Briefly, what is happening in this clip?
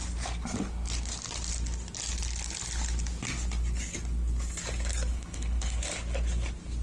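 Cardboard product boxes and plastic packaging being handled: crinkling and rustling with scattered light taps and clicks.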